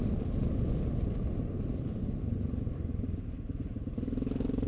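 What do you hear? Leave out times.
Off-road trail motorcycle engine running under way, its revs rising and falling as the rider opens and closes the throttle, with a heavy low rumble throughout.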